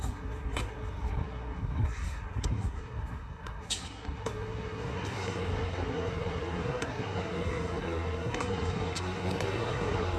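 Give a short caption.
Tennis balls struck with a racket and bouncing on a hard court.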